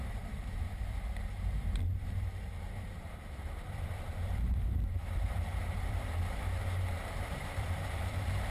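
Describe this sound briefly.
BMW E46 M3's S54 inline-six engine driven hard on a race track, heard loud from inside the cabin.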